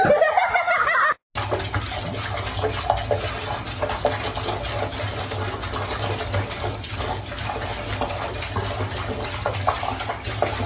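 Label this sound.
water tap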